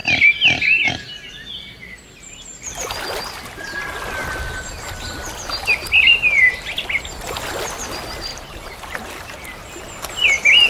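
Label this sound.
pouring water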